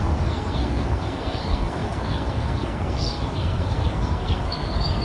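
Wind blowing on the microphone as a low, steady noise, with faint, scattered bird chirps in the background.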